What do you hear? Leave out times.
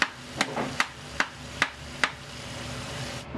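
Metal ladle knocking against a wok during stir-frying, over a steady sizzle and low hum.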